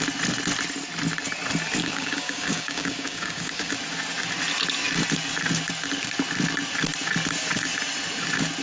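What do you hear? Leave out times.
Kitchen knife slicing raw chicken breast on a cutting board: soft, wet slicing with many irregular light taps of the blade on the board.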